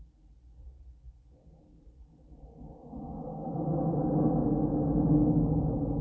Grand Glaize Bridge, Valley Park, Missouri, USA - Grand Glaize Bridge
Recording from geophone attached to metal fitting of fence to bridge over Grand Glaize Creek.
Missouri, United States, 8 August 2021, ~15:00